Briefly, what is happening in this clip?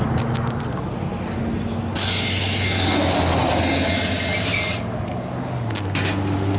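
2018 Gillig transit bus pulling up: its engine running steadily.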